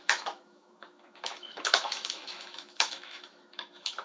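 Clear plastic toy packaging crinkling and crackling as it is handled and opened by hand, in a run of sharp, irregular snaps.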